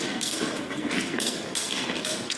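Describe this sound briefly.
Épée fencers' footwork on the piste: a long run of quick taps and thuds as they advance and retreat.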